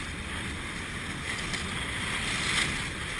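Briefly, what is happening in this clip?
Skis hissing and scraping over groomed snow at speed, with wind rushing over the camera's microphone.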